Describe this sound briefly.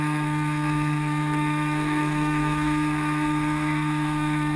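Electric motor and propeller of a Multiplex Cularis RC sailplane, heard from its onboard camera.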